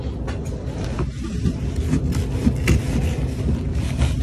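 Scissors cutting through the padding of a leg cast, with faint, irregular snips and rubbing.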